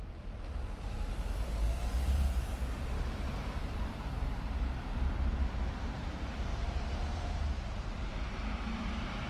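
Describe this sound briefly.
Road traffic.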